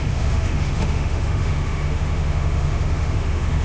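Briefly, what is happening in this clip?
Case 580 Super M backhoe's four-cylinder diesel engine running steadily as the machine drives along, heard from inside the cab. A few light knocks and rattles come through now and then.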